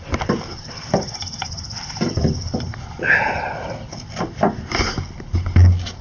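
Handling noise as nylon webbing straps are pulled out through the gap of a slightly opened car hood: scattered clicks, rustles and knocks, with one louder thump near the end.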